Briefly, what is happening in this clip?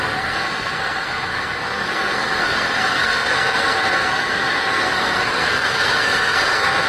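Riding noise from a KTM RC 390 motorcycle heard through a helmet-mounted camera: wind and road rush swelling and fading several times with speed through the bends, with the single-cylinder engine faintly rising and falling in pitch underneath.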